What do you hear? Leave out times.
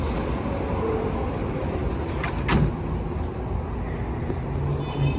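L subway train's electric traction motors whining as it accelerates, over a steady low rumble.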